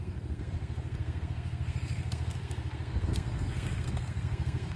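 Steady low, fast-fluttering rumble, with a few faint clicks over it.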